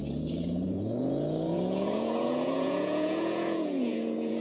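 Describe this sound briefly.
Car engine idling.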